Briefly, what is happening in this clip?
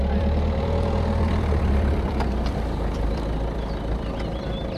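Peugeot 2008's engine running at low revs as the car crawls slowly over a dirt off-road course: a steady low hum, swelling a little at times, with scattered small clicks.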